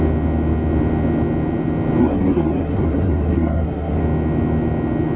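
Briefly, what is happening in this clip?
Boeing 737-800 jet engine (CFM56-7B) and airflow heard from inside the passenger cabin in flight.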